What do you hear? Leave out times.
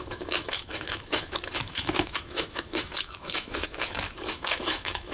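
Close-miked eating of rice and curry by hand: wet chewing and lip-smacking with many small sticky clicks.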